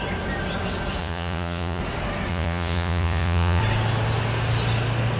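Outdoor background: scattered faint, high bird chirps over a low steady hum, which gets louder about halfway through.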